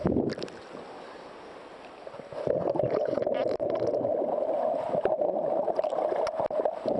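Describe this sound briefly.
Water rushing and bubbling around an action camera in its waterproof housing, muffled, with scattered clicks, as the camera goes below the surface. It comes in two loud stretches.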